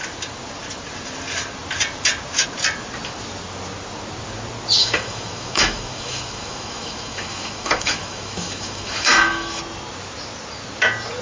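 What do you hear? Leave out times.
Small metal parts and fasteners clicking and clinking as a bracket, bolt and nut are fitted by hand to a Suffolk Super Punch cylinder mower's side plate. The handling runs in scattered light clicks.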